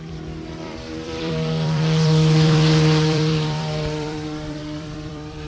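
FlyWing 200 micro RC helicopter's direct-drive electric motor and rotor whining as it flies past, growing louder to a peak about two and a half seconds in, then fading.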